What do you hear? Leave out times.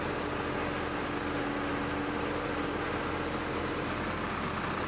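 A heavy vehicle's engine running steadily, a low hum that carries on through several cuts.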